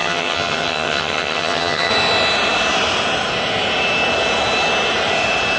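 Milwaukee M18 cordless electric blower running on its slow setting: a steady fan whine over a rush of air. The motor reaches speed right at the start.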